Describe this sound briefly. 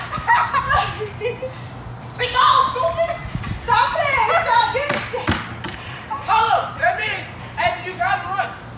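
Children and teenagers shouting and calling out to each other during a backyard ball game, with laughter and a few sharp knocks, over a low steady hum.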